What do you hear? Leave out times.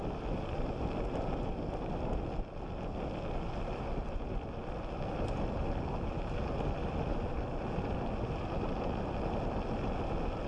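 Loud, steady wind buffeting the camera microphone, mixed with the tyre and road rumble of an electric scooter riding along asphalt at speed.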